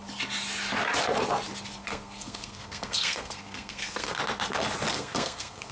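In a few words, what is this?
book pages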